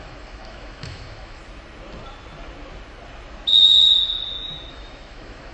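Referee's whistle: one short, steady, high blast about two thirds of the way in, trailing off in the echo of the gym. A sharp thump, a ball striking, comes near the end.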